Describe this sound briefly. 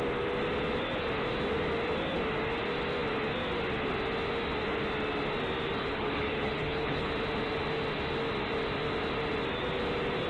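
Syma X5C quadcopter's motors and propellers buzzing loudly in flight, heard up close from its own onboard camera.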